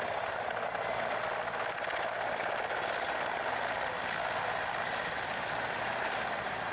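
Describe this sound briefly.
Mil Mi-17 helicopter flying low overhead: the steady noise of its main rotor and twin turboshaft engines.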